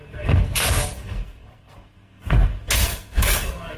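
Sword sparring with a spadroon and a dussack: a run of sharp knocks and thuds as the weapons strike and the fencers close. Two come close together about half a second in, then three more about half a second apart near the end.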